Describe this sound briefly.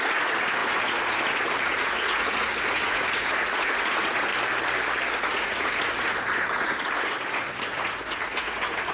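Audience applauding.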